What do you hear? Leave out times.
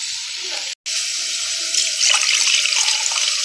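Tap water running in a steady stream into a metal pot, splashing as it fills.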